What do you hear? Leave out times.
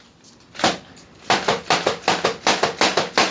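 A single sharp click.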